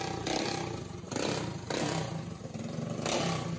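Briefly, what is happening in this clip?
Predator 212cc single-cylinder engine of a drag minibike firing up for the first time.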